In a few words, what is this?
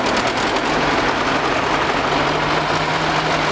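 tractor engine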